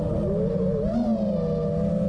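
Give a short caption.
Electric motors and propellers of an FPV quadcopter running, a steady whine of several close tones.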